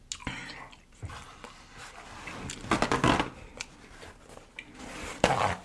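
A paper napkin being pulled and rustled, in three short crinkly bursts.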